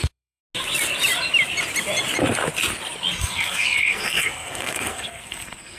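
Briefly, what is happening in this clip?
Small birds chirping again and again, with a few scattered thumps.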